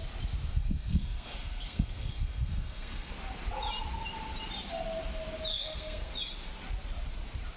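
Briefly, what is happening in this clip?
Birds calling.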